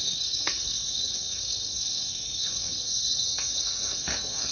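Night-time insect chorus of the tropical rainforest: many insects calling steadily in several high, shrill pitches at once, with a couple of faint clicks.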